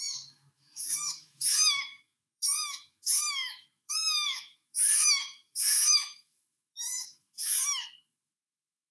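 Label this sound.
kitten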